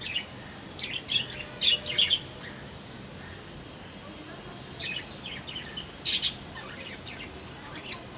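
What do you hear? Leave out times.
Caged budgerigars and cockatiels calling: short, high chirps scattered irregularly, with a handful much louder than the rest.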